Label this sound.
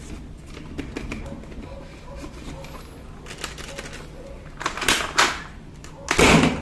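toy gun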